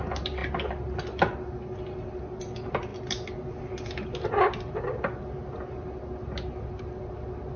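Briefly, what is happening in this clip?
Plastic debubbler stick clicking and scraping against the glass of mason jars packed with pineapple chunks and water, in scattered light knocks as it is worked down the sides of each jar to release air bubbles. A faint steady hum runs underneath.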